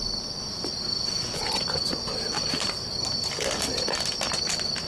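A steady high-pitched insect trill, with scattered light taps and clicks over it.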